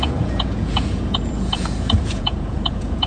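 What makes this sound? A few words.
car turn signal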